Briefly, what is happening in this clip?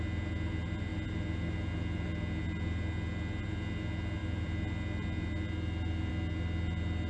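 Steady electrical hum made up of several level tones stacked together, with a faint hiss and no change in level.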